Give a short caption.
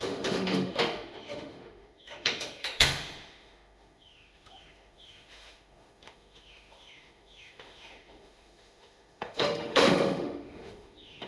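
A stainless steel pot clattering and scraping as it is set on a gas stove.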